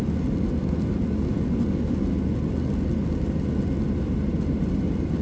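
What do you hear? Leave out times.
Cabin noise inside a Boeing 737 airliner: a steady, deep drone of the jet engines and rushing air, even throughout, with a faint steady hum above it.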